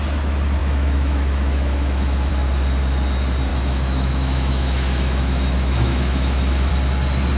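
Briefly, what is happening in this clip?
LIRR diesel push-pull train of C3 bilevel coaches rolling into the station and coming to a stop, with a steady low drone throughout that grows louder.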